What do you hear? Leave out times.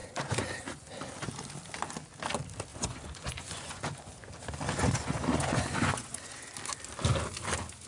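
Footsteps crunching and sliding on loose rock and gravel, with small stones clicking and knocking together, as someone scrambles over rubble into a mine tunnel. Rough scraping and shuffling comes in two longer stretches.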